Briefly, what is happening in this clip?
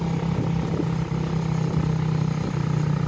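Motorcycle engine running steadily on the move while towing another, broken-down motorcycle on a rope.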